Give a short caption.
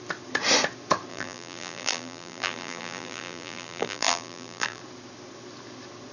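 About a dozen single sharp clicks and taps at uneven intervals over quiet room tone.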